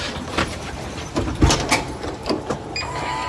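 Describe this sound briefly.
Handling noise from a handheld phone being moved about: scattered knocks and clicks over a low steady rumble.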